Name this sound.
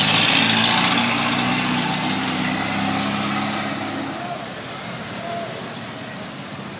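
vehicle engine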